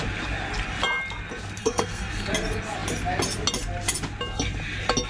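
Metal forks clinking and scraping against ceramic plates during a meal, a series of short sharp clinks, with faint voices in the background.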